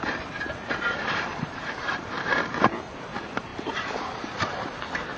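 Shovel blade scraping and cutting into soil in a small dug hole, faint, with a few short knocks scattered through.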